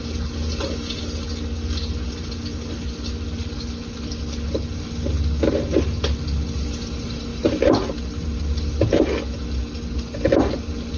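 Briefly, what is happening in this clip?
Knife chopping down onto a cutting board: a few scattered knocks.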